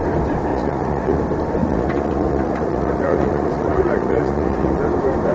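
Bus running, with a steady engine and road rumble heard from inside the cabin and faint voices over it.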